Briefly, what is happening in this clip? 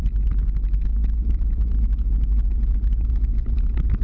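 Steady low rumble of the camera vehicle driving slowly up a mountain road, engine and road noise with no break.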